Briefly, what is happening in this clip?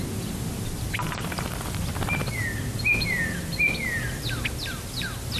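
A songbird calls softly.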